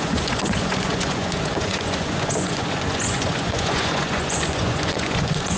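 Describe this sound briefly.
Light rain pattering on leaf litter, with a steady hiss and scattered sharp drips and ticks.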